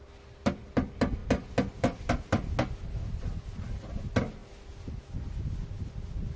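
Hammer blows on a damaged car fender during body repair: a quick run of about nine blows, roughly four a second, then a single blow a couple of seconds later.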